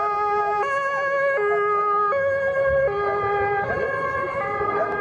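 Swiss police car's two-tone siren sounding, switching between a high and a low note about every three-quarters of a second.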